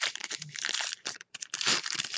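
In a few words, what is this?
card pack wrapper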